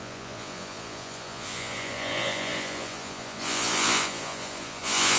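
A person breathing audibly in a small quiet space, three breaths about a second and a half apart in the second half, over faint background hiss.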